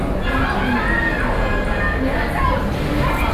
Gongguan, Taipei City - In the Restaurant
In the Restaurant, Sony PCM D50 + Soundman OKM II
Daan District, Taipei City, Taiwan, July 2013